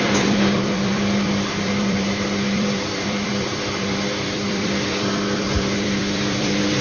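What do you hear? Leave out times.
Logik front-loading washing machine on an intermediate spin: the drum motor running at a steady speed, a steady hum of several tones over an even rushing noise.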